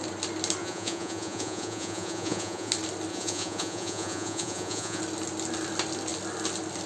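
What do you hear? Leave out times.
Cooking oil sizzling and crackling in a hot kadai on an induction cooktop, with many scattered pops.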